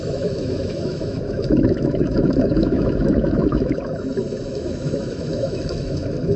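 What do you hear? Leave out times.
A scuba diver breathing through a regulator underwater.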